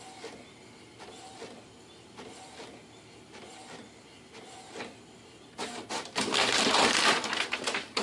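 Inkjet printer printing, its print head making a pass roughly once a second as the page feeds out. About two-thirds of the way in, a loud rustling clatter lasting a few seconds.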